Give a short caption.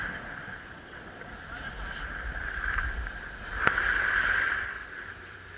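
Skis sliding and scraping over packed snow on a downhill run, with wind rumbling on the microphone.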